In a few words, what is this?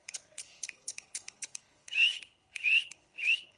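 parakeet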